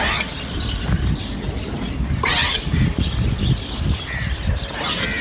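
Outdoor farmyard ambience: a steady low rumble with a few short calls, the loudest about two seconds in.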